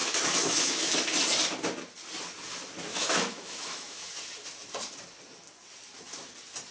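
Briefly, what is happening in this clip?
Cardboard rubbing and scraping with irregular bursts of rustling, as a large TV box and its packing are handled and pulled about.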